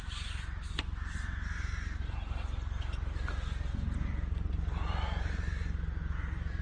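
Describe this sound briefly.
Birds calling.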